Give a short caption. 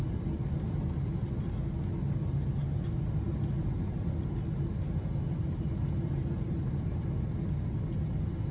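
Steady, low-pitched cabin noise of an airliner's jet engines and rushing air on final approach, heard inside the passenger cabin.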